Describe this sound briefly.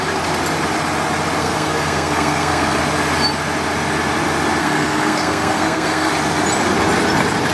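Heavy diesel earthmoving machinery running steadily, a continuous engine drone with occasional knocks.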